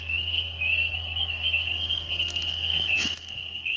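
A chorus of frogs calling: many high, short rising peeps overlapping in a steady stream, with a couple of brief rustles or knocks around three seconds in.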